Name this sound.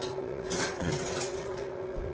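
toiletries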